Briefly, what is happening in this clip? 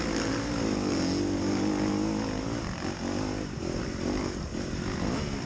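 Motocross bike engine heard from the rider's helmet camera, revving up and down through the gears with its pitch rising and falling again and again, over a constant rush of noise and other dirt bikes.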